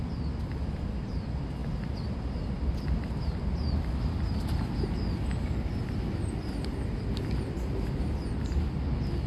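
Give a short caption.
Outdoor park ambience: small birds chirping over and over, with short high falling notes, above a steady low rumble.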